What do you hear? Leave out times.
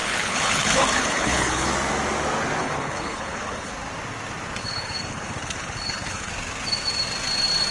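Road traffic running by.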